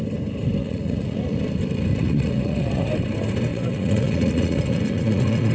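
The 3W-170 twin-cylinder two-stroke gasoline engine of a 50%-scale Piper Cub model running steadily at low throttle as the plane taxis on grass. A steady low hum comes in about two-thirds of the way through.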